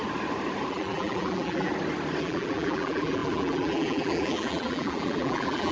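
Steady drone of an idling shuttle bus engine, with a low hum underneath.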